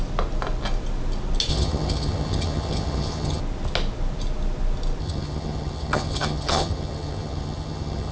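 Metal kitchen tongs clicking and tapping while picking up tomato slices from a plastic cutting board and setting them on a sandwich: a handful of separate sharp clicks, the loudest about four and seven seconds in, over a steady low hum.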